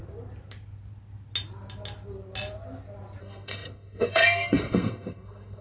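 Dishes and a metal spoon clinking: a few light clinks, then a louder ringing clatter of several hits about four seconds in, as a ceramic plate of rice with a metal spoon is set down beside a bowl on a plywood floor.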